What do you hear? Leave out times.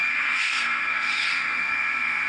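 Sound decoder in an HO-scale Intermountain SD40-2 model locomotive playing an EMD diesel through its small speaker as the model runs in reverse.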